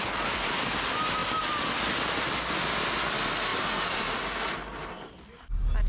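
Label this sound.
noise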